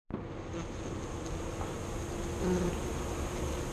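A crowd of honeybees buzzing steadily, starting a moment in.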